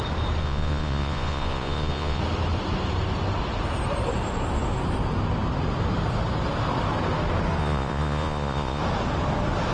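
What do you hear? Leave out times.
Steady road noise of a car driving through traffic: tyres on pavement and engine.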